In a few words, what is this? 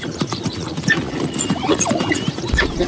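wildebeest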